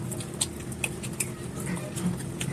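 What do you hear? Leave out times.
Close-up eating sounds: a person chewing a mouthful of rice, with many small, irregular wet mouth clicks and smacks, while fingers squish and mix rice on a plate.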